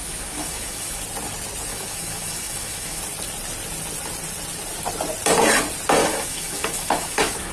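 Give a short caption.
Pav bhaji sizzling in a hot flat pan while a metal potato masher mashes and scrapes through it, with scattered knocks of the masher against the pan.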